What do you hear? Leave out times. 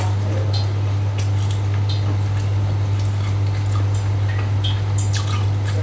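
Steady low hum under small scattered clicks of a metal spoon against a glass bowl, with soft chewing.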